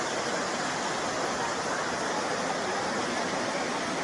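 Flash-flood water rushing past in a steady, even noise.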